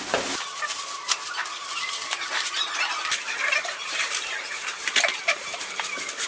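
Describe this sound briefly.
Cling film being torn and pulled off a wrapped body.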